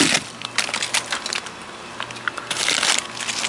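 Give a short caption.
Packed freezer frost and ice crunching and breaking as a hand digs through it, with plastic food bags crinkling.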